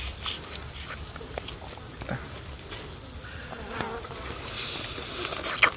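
A steady, high-pitched insect buzz, with light clicks and scrapes of a knife cutting through grilled crocodile skin that grow sharper in the last couple of seconds.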